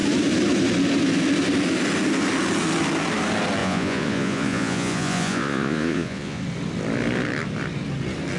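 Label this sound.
motorcycles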